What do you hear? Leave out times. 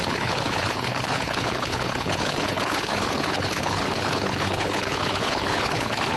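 Ground fountain fireworks (gerbs) spraying sparks, heard as a loud continuous rushing hiss thick with fine crackling.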